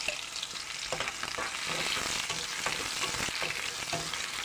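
Sliced onions sizzling as they fry in hot mustard oil, with a utensil stirring them and making irregular scrapes and clicks against the pan.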